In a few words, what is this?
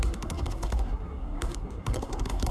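keyboard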